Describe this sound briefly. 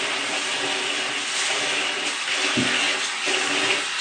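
Water running steadily from a bathroom tap into a ceramic washbasin, splashing as a sponge is held in the stream and wiped around the bowl to rinse off the cleaning cream.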